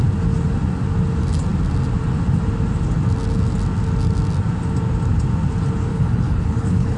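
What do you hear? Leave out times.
Cabin noise inside an Airbus A320 airliner on its landing approach: a steady low rumble of engines and airflow.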